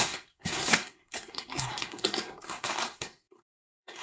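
Crunching and crackling of parcel packaging being forced open by hand, in short irregular bursts; the parcel is hard to open.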